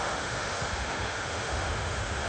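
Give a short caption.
Wind rumbling on the microphone over a steady outdoor rushing hiss.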